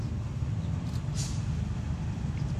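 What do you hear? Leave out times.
Open-air ambience: a steady low rumble, like wind buffeting the microphone.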